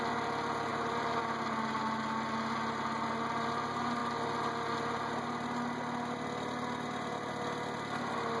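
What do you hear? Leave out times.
International Cub tractor's small four-cylinder engine running steadily under light load in first gear, pulling mid-mounted cultivators slowly through the soil.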